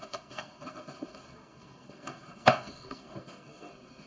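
Pieces of 9 mm plywood being handled and set down on a workbench: faint light knocks and scrapes, with one sharp wooden knock about two and a half seconds in.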